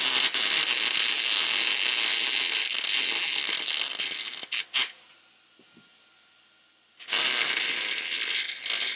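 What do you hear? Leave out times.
MIG (wire-feed) welder arc crackling and sizzling on steel sheet metal in four separate beads.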